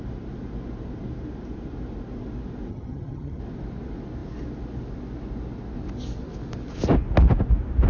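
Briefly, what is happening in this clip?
A steady low rumble of background noise.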